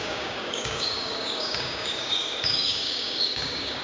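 Sports shoes squeaking on a gym floor in many short, high chirps, with ball bounces and knocks echoing around the hall.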